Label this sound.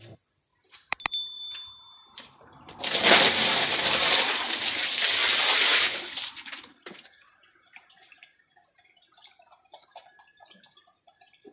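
scrubbing brush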